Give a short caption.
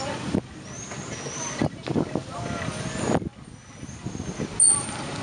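Street traffic with small motorbike engines running and passing, over a continuous low rumble.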